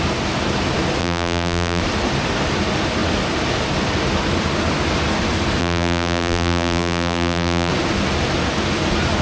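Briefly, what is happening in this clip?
Rapids of the Verzasca River: white water rushing steadily over and between boulders.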